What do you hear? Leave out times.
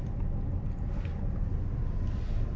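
Steady low rumble of a car cabin.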